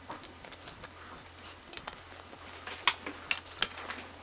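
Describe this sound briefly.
Small metallic clicks and scrapes of a Klesch-2 flashlight and its B-16 rail mount being handled and fitted to a Vityaz-SN submachine gun's handguard.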